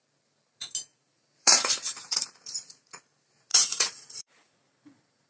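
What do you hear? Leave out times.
Fried edible gum pieces pushed with a steel spoon off a steel plate and falling into an empty stainless-steel mixer-grinder jar.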